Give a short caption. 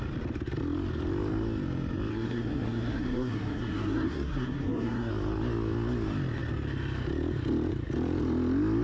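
GasGas EX 250F four-stroke single-cylinder dirt bike engine heard from on board, its pitch rising and falling over and over as the throttle is worked along a bumpy trail.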